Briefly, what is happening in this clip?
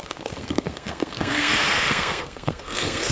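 Rustling and crunching noises in several swells, with scattered light clicks.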